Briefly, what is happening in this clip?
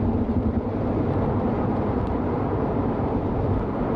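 Nissan 350Z's V6, fitted with an aftermarket Y-pipe and catback exhaust, heard from inside the cabin during a track lap. It holds a fairly steady note with road noise while the car slows from high speed through a long bend.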